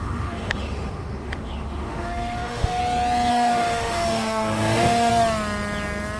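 Small RC plane's motor and propeller whining steadily as the flying wing flies; the pitch rises, then dips and swells louder about five seconds in as it swoops past low, then settles.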